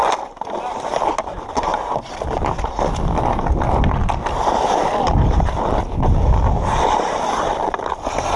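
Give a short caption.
Hockey skate blades carving and scraping across outdoor rink ice as the skater carrying the camera skates, a continuous rushing scrape with a low rumble under it.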